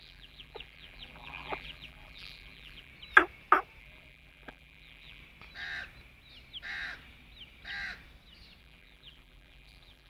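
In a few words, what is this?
chickens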